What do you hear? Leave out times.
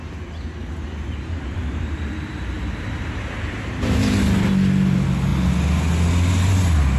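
Road traffic passing alongside.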